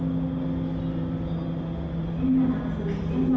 Hauptbahnhof Braunschweig, Deutschland - waiting for departure
all trains are late because of heavy thunderstorms, departure is uncertain, ideling in waiting room, listening to the station
(Sony PCM D50, Primo EM172)
Braunschweig, Germany